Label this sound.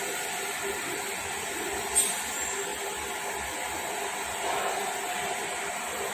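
background noise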